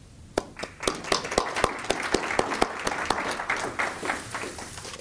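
Audience applauding, with separate hand claps standing out. It starts about half a second in and dies away near the end.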